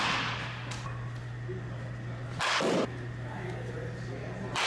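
Baseball bat striking a pitched ball twice, a sharp crack right at the start and another near the end, each ringing out briefly in the cage. Between them comes a short noisy burst of about half a second.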